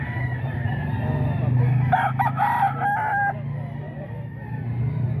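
A gamecock crowing loudly about one and a half seconds in, one crow of about a second and a half that cuts off sharply, with other roosters crowing more faintly around it over a steady low hum.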